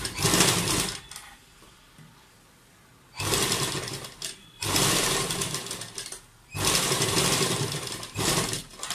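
Sewing machine stitching piping onto a kurta neckline, running in four short bursts with brief stops between as the fabric is guided around the curve.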